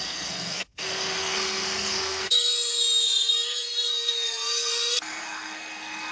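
Cordless drill spinning a small bit in the bleed-screw hole of a Brembo brake caliper. It breaks off briefly. Then a high-speed rotary tool with a carbide cutter grinds into the hardened broken extractor tip with a high whine for about three seconds, the loudest part. Then an electric heat gun blows steadily to warm the caliper.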